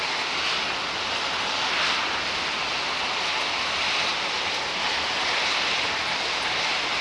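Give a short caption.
Steady, noisy roar of a rock-loading plant as a train of hopper wagons creeps under the loading conveyors, with a few brief swells of rushing noise.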